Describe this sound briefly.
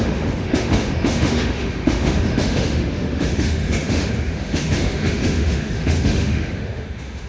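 Freight train wagons rolling past close by: a steady rumble with the wheels clattering over the rail joints.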